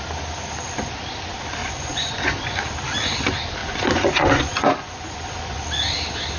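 Wooden perch on a rope knocking and clacking as a baby woolly monkey swings on it: a short cluster of knocks about four seconds in, ending in one sharp clack. Faint bird chirps and a steady low hum run underneath.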